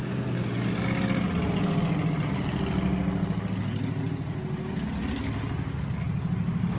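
Loud hot-rod drag car engine running low and rough as it drives by, its pitch rising and falling a little.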